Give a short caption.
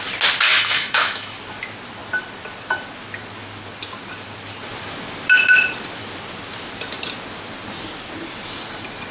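A glass dish handled in a stainless steel sink: a few knocks and clinks as it is rinsed and set down.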